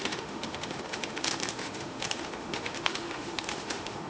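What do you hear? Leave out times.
Dried oregano being crumbled between fingers and sprinkled by hand over raw chicken breasts in a roasting tray. It makes a quick, uneven run of small crackling clicks that comes in bursts.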